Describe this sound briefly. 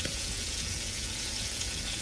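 Small chapila fish shallow-frying in hot oil over medium heat in a nonstick pan: a steady sizzle with scattered small crackles and pops.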